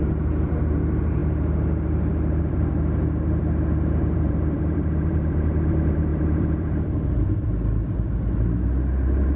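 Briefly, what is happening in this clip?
Small passenger ferry's engine running loud and steady while the boat approaches its landing pontoon.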